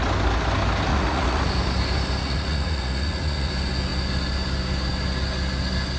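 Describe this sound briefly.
Truck engine running steadily while its loader crane lifts a steel skate ramp section.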